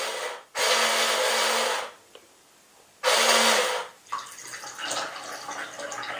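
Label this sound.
toy motor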